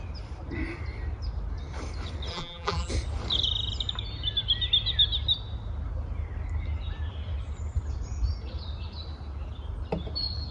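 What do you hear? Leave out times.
Small birds chirping and warbling on and off, over a steady low rumble.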